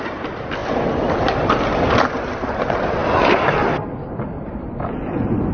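Skateboard wheels rolling over concrete, with several sharp clacks of boards; the loudest comes a little past two seconds in.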